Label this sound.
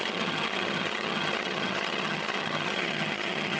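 serger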